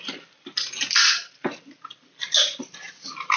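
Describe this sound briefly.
Two people eating pani puri with mouths full: irregular chewing, crunching of the crisp hollow shells and slurping of the spiced water, with the occasional crack of a shell broken open by fingers.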